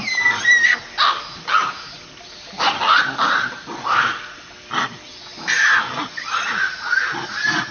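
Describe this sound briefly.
Japanese macaques screaming in a fight: many shrill, loud calls, some rising and falling in pitch.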